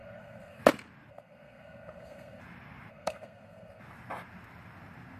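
A pitched baseball pops loudly into a catcher's mitt about half a second in, followed by two much softer knocks a few seconds later.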